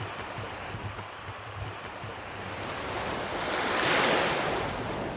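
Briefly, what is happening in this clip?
Ocean surf.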